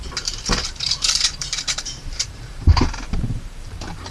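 Irregular clatter and rustling of small objects being handled, with one heavier thump about three seconds in.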